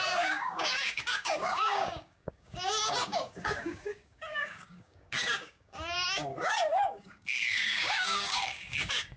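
A baby laughing hard in repeated bursts of belly laughter, with a louder, breathier peal about three-quarters of the way through.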